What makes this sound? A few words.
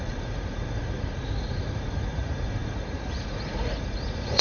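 golf club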